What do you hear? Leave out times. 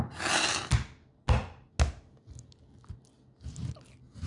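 Kitchen knife chopping on a wooden cutting board. First comes a brief crackle of garlic skin being peeled.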